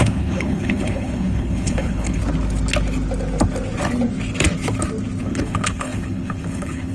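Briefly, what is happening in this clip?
Handling noise as a silicone turbo charge pipe with metal hose clamps is worked into place by hand: scattered clicks, clinks and light knocks of the clamp hardware and pipe against the surrounding parts, over a steady low hum.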